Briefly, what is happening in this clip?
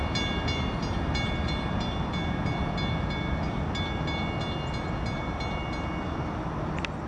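Mechanical crossing bell (a WCH bell) on a railroad crossing signal ringing with rapid, even strikes over the steady rumble of freight cars rolling past.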